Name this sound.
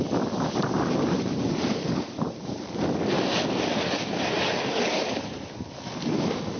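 wind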